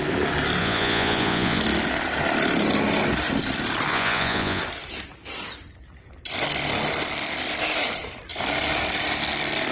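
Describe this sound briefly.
Bubba Blade electric fillet knife running as it cuts into a perch, its reciprocating blades buzzing.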